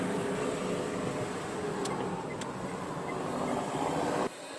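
Car driving slowly through city streets, engine and road noise heard from inside the cabin, with two faint clicks about halfway through. The sound cuts off abruptly near the end to a quieter background.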